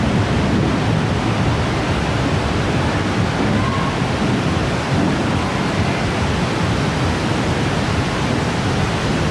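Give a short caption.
Heavy rain falling as a steady, even rush, with water pouring off the roof edges onto a flooded walkway.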